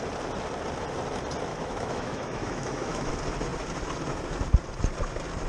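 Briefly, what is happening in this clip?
Steady hiss of rain on a truck's roof and windows, heard inside the cab.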